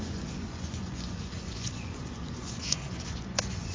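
Cassava plant leaves rustling and crackling as young leaves are picked by hand, with a few short, sharp crackles over a steady low background hum.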